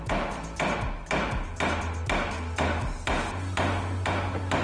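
Steady hammer blows on a steel part of the brake assembly, about two a second, each with a short metallic ring. The blows are mushrooming the end of the part being driven.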